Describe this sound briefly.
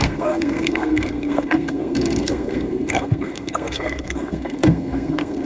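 Screws being driven into a Traxxas X-Maxx RC truck's chassis.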